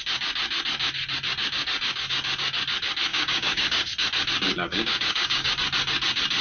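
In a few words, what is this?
hiss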